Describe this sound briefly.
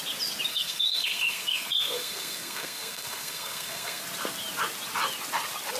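A small dog yelping and squealing in play.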